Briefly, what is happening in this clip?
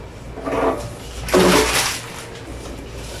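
Handling noises as a metal-cased inverter is moved and set down beside another.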